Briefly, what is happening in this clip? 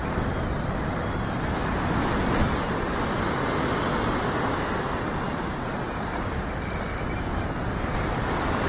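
Rushing airflow and propeller noise picked up by a small camera mounted on a radio-controlled model plane in flight.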